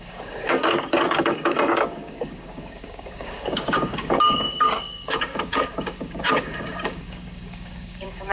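Rotary telephone being dialed: two runs of quick dial clicks, with a brief steady ringing tone in the middle of the second run.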